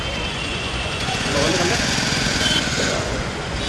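Motorcycle engine passing close over busy street traffic, growing louder about midway and easing off toward the end, with people's voices talking in the background.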